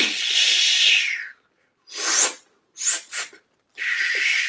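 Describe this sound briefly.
Breathy hissing and sniffing noises made by mouth, a string of about eight bursts with silence between.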